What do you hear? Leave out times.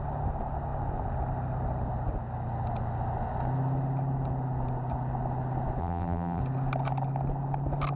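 Lexus IS F's 5.0-litre V8 running through an X-Force cat-back exhaust, heard at the tailpipes while the car drives along.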